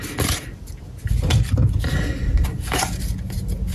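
Baseball trading cards being flipped through by hand: a few light clicks and slides of card against card, with low handling rumble.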